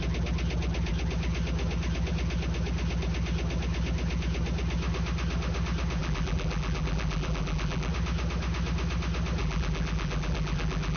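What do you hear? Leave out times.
Speedcore or extratone: distorted kick drums at an extreme tempo, announced as 5000 BPM, so fast that the hits blur into one loud, steady, machine-gun-like buzz.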